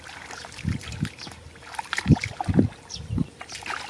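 Hands groping and sloshing through wet mud and muddy water in shallow pool, with irregular splashes and several low wet slaps, the loudest a little past two seconds in.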